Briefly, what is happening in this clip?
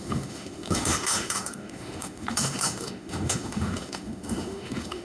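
A hand mixing butter-coated biscuit pieces in a stainless steel bowl: irregular knocks and clatters against the metal bowl.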